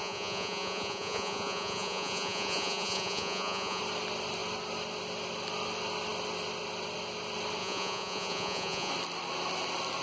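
A steady electrical hum with a faint hiss, with a few light ticks about two to three seconds in.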